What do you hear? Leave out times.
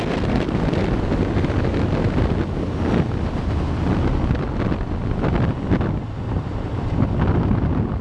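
Ducati Monster 696 air-cooled L-twin motorcycle engine under wind rush that fades as the bike slows.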